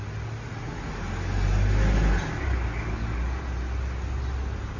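Low engine rumble of a passing road vehicle, swelling to its loudest about two seconds in and then easing off.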